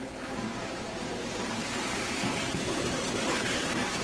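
Weight-loaded push sled sliding along a rubber gym track: a continuous rumbling scrape that grows louder, with a few light knocks.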